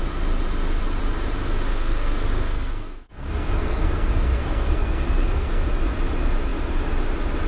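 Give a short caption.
Motorhome driving, heard from inside the cab: a steady rumble of engine and road noise.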